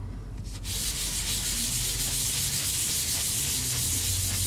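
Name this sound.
emery paper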